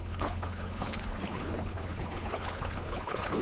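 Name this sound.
packraft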